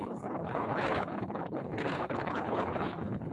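Wind blowing across a phone's microphone: a loud rushing noise that swells and eases in gusts.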